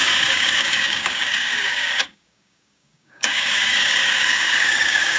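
Old winch on a homemade truck plow, run twice by its hand control: a steady motor whine for about two seconds as the plow is lowered, a short pause, then another two-second run raising it again. Each run starts and stops abruptly.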